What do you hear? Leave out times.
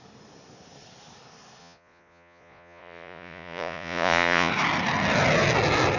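F-16 Fighting Falcon single-engine jet noise.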